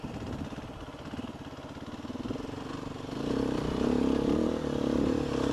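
Dirt bike engine running at low throttle along a trail. About three seconds in it is opened up and gets clearly louder as the bike pulls onto a climb.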